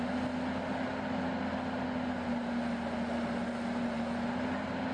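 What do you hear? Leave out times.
Sumitomo SH300 30-ton tracked excavator's diesel engine running steadily under work while the machine grades soil, its pitch dipping slightly now and then.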